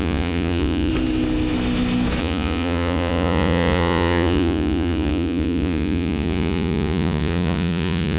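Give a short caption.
Aprilia Tuono V4 motorcycle engine and exhaust pulling hard through the revs.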